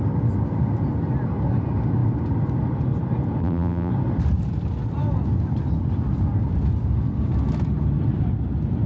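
Jet airliner rolling along the runway, heard from inside the cabin as a loud, steady low rumble of engines and wheels. About eight and a half seconds in it cuts off abruptly to much quieter airport-terminal ambience.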